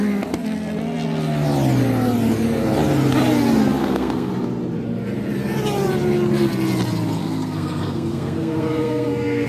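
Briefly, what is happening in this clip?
Racing motorcycles passing one after another at speed, each engine's pitch falling as it goes by, with several engines overlapping.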